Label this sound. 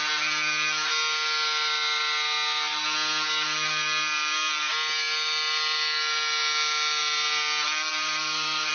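electric scissors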